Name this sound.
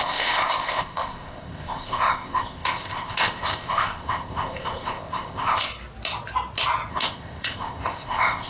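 spoon and knife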